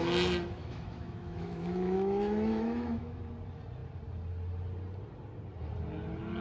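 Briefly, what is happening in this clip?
Car engines revving and accelerating hard several times, each time rising steeply in pitch.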